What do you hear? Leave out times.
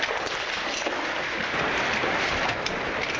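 Rushing water of an underground cave stream: a steady hiss, with a few faint clicks over it.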